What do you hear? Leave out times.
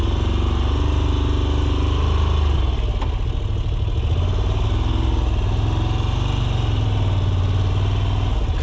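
Adventure motorcycle engine running at low speed on a rough dirt trail.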